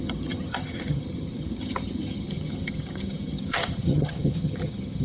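Hard plastic seat-control trim panel being pushed into place on a car seat's side: a few light clicks, then one loud sharp snap nearly four seconds in as a clip seats. A steady low hum runs underneath.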